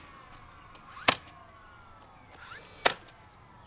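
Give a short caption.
DeWalt cordless nailer driving nails into wooden porch skirt boards.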